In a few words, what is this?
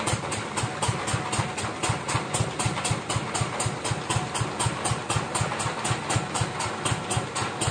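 engine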